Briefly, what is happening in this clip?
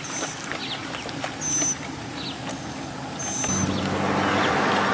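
Electric trolling motor of 55-lb thrust running with a low steady hum as it pushes a small pontoon boat across the water.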